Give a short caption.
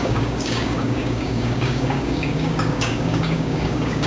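Close-up eating sounds: chewing and wet mouth clicks, with a knife and fork clinking on a plate as steak is cut. Short, irregular clicks over a faint low hum.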